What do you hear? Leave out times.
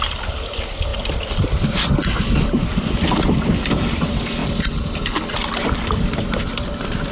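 Wind buffeting the microphone over water lapping on a small fishing boat, with scattered sharp clicks and knocks.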